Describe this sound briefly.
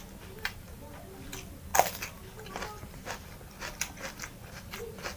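Close-up eating sounds of a man eating rice-field snails with rice: a string of sharp mouth clicks and smacks as he chews.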